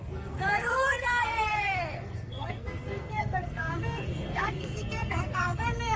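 Performers' raised voices shouting and calling out in a street play, with one long drawn-out cry about a second in, over crowd babble and a steady low street rumble.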